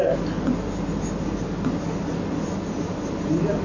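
Stylus writing on an interactive whiteboard screen: faint, scattered taps and scratches of the pen tip on the glass.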